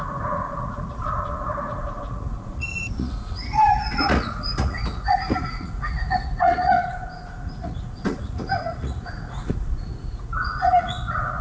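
Hunting hounds baying in long drawn-out calls at a distance while running deer on a dog drive. Small birds chirp in the middle stretch, along with a few sharp clicks.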